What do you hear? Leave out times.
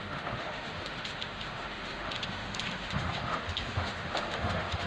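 Steady rain falling, with many small ticks of raindrops striking the wet camera.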